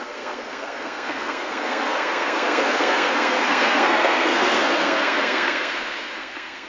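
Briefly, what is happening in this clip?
Small waves breaking gently and washing up a sandy beach.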